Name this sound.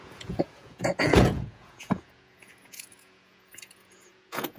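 car door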